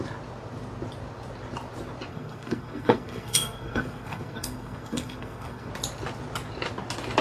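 Eating at the table: chopsticks and spoons clicking and knocking against ceramic rice bowls, with chewing, as scattered light clicks. The loudest is a short ringing clink on a bowl about three and a half seconds in.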